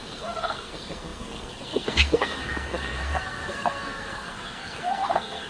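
Domestic turkey gobbling in two short rattling bursts, about half a second in and near the end. A few sharp clicks about two seconds in are the loudest sounds.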